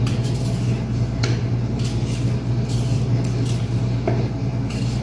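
Small kitchen knife shaving the skin off a taro root (arvi), a string of short, irregular scraping strokes, over a steady low hum.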